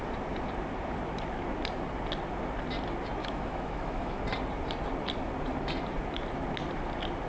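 Two people eating rice and curry by hand from brass plates: scattered small wet clicks of chewing and lip-smacking and of fingers working the food, over a steady background hiss.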